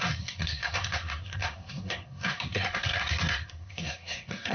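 Typing on a computer keyboard: a quick, uneven run of quiet keystrokes that stops shortly before the end.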